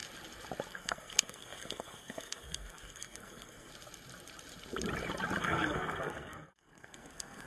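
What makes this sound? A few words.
scuba bubbles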